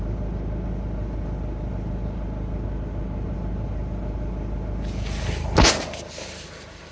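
Low steady hum of a car's cabin with the engine running, the car held up in heavy traffic. About five and a half seconds in comes a brief rustle and one sharp knock, then near silence.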